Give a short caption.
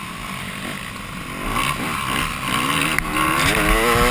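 Dirt bike engine revving up and dropping back again and again as the rider accelerates and shifts along a rough track, with occasional knocks from the bike over the ground.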